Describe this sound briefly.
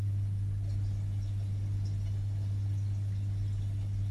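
Steady low hum picked up underwater in a fish tank, unchanging, with a fainter higher tone above it and a few faint scattered ticks.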